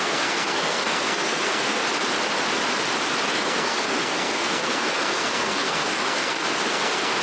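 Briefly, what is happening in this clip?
Shallow river water flowing over a stony bed: a steady, even rush of running water.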